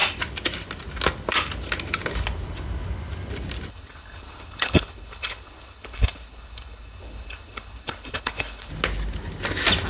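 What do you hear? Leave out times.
Clear plastic packaging crinkling and clicking as a Copic Sketch marker box is handled and slid out of its plastic sleeve. Scattered sharp clicks.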